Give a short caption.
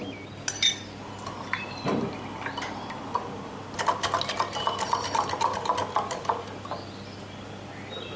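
Kitchen handling sounds of dough ingredients being put into a glass mixing bowl: scattered clinks and taps of utensils, cups and glass.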